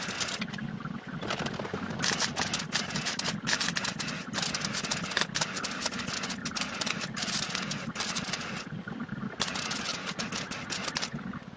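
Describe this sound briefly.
MIG welder crackling through a run of short plug welds along the chassis leg and floor pan.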